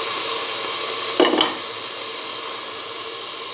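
Oil sizzling steadily in a stainless steel pan around shallots and ground beetroot paste, with two sharp clicks close together about a second in.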